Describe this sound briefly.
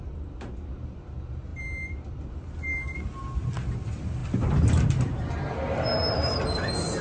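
Otis elevator car humming steadily as it arrives.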